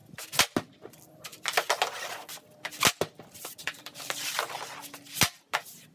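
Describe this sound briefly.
Hockey stick shooting pucks off a concrete patio.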